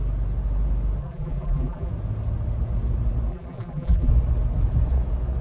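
Steady low rumble of engine and road noise inside the cabin of a Mahindra Thar diesel automatic on the move, a little louder about three and a half seconds in.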